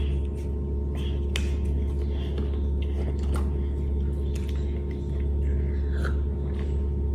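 Chewing and mouth sounds with scattered small clicks, over a steady low hum.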